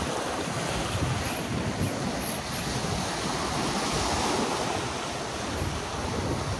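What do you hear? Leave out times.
Ocean surf washing and breaking against the rocks of a jetty, steady throughout, with wind buffeting the microphone.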